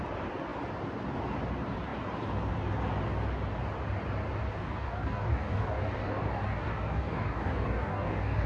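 Steady road traffic noise from a busy multi-lane highway below, a continuous wash of passing cars, with a low rumble that grows from a couple of seconds in.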